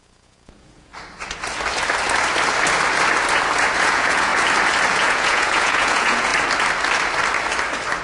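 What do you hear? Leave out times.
Audience applauding.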